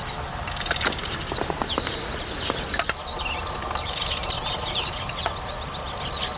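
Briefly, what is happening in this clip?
Flock of streaked weavers chattering.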